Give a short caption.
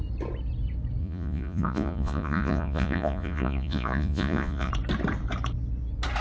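Irregular clicks, taps and light metallic knocks from a small miniature concrete mixer and a small tin bucket as they are handled and wet concrete is poured, over a faint steady low hum.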